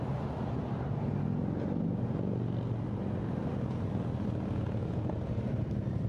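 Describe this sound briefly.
Street traffic.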